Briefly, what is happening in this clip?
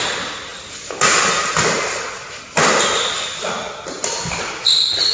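Badminton rally.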